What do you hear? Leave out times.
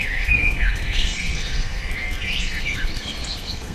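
Many birds chirping and calling, dense and without pause.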